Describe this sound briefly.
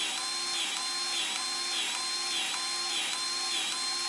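Milwaukee cordless grease gun running continuously, pumping grease into a water-filled tank for a hydrostatic pressure test.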